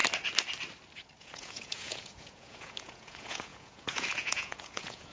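Footsteps and rustling through woodland undergrowth, with irregular crackles and snaps of twigs and dry leaves.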